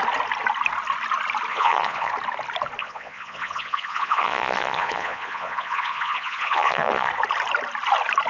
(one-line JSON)
{"title": "nida pier hydrophone under water - Nida pier hydrophone under water", "date": "2008-10-22 00:31:00", "description": "Recorded in Lithuania in October 2008.", "latitude": "55.30", "longitude": "21.00", "altitude": "1", "timezone": "Europe/Berlin"}